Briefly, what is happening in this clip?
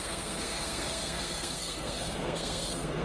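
Freight train of tank wagons rolling past close by.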